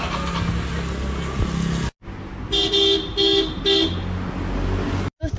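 A vehicle horn sounds three short toots about half a second apart in the middle, over a steady low engine and traffic hum.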